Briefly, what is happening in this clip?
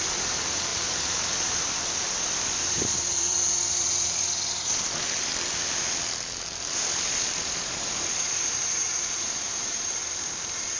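Radio-controlled model helicopter running with its rotor spinning, a steady high-pitched motor whine over the rotor noise.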